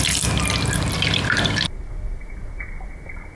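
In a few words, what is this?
pouring liquid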